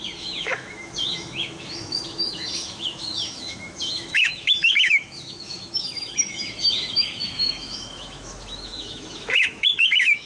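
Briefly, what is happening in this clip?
Red-whiskered bulbul singing.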